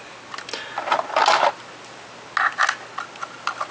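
Handling noise from a plastic USB Wi-Fi adapter and its screw-on antennas: scattered sharp plastic clicks and taps, a short scrape about one and a half seconds in, and a quick run of small ticks near the end.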